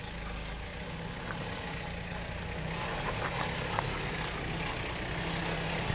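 Toyota off-road 4x4's engine running steadily at low revs as it crawls over a rock slab, with a few short clicks over the low rumble.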